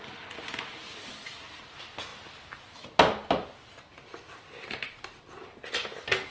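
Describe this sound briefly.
Cardboard box being opened and its contents handled: rustling and scraping of cardboard, with scattered sharp clicks and knocks.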